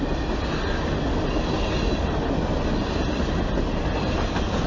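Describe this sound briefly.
Cars of a BNSF train rolling past close by: a steady, loud noise of steel wheels on rail, with faint high-pitched tones wavering through it.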